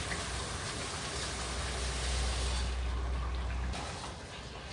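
Uncooked rice pouring from a plastic container into a pot of stew, a steady hiss of falling grains over a low rumble that stops about three seconds in. Then a wooden spoon stirring the rice in the pot, quieter.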